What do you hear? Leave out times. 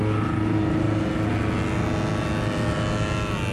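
Vintage two-stroke snowmobile engines running as a line of sleds on wheel kits drives past one by one.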